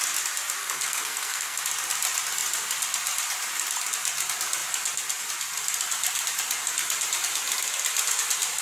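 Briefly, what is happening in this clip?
KATO N-scale model train, a DF200 diesel locomotive hauling Seven Stars in Kyushu coaches, running steadily over plastic track, giving a fine, rapid, even clicking and rattling of wheels on rail.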